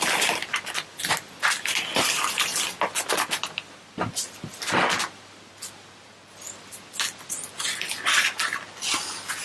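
Plastic vacuum-bagging film crinkling and rustling as it is handled and pulled open, in irregular crackles and snaps, with a short lull a little past the middle.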